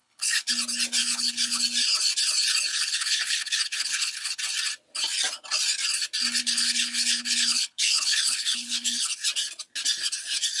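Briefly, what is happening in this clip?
Metal spoon scraping steadily around the bottom and sides of a stainless steel saucepan as thick mung bean batter is stirred without stop over the heat, to keep it from lumping and burning.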